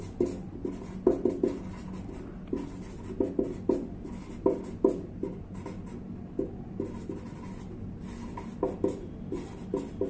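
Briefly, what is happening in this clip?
Marker pen writing, in quick short strokes and taps with brief pauses between words.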